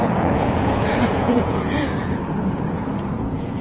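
Steady rushing outdoor noise, strongest in the low range and with a gusty texture, with faint voices in it.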